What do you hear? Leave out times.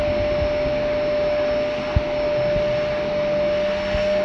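LG canister vacuum cleaner running steadily with a constant high whine, its floor brush being drawn over a cat's fur. A few brief knocks along the way.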